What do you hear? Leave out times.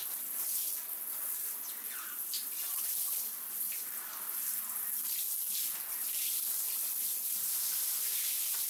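Running water pouring into a bathtub and splashing into shallow water: a steady rush with uneven splashes.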